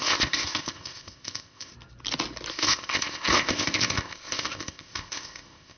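Foil trading-card pack wrapper being torn open and crinkled by hand: a loud tear right at the start, more crinkling from about two to four seconds in, then dying away near the end.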